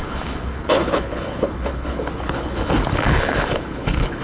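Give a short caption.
Scattered light metallic clinks, taps and scrapes, about nine in all, as a spatula works against a stainless-steel Bemco backpacking oven and its pizza grates, over a low steady rumble.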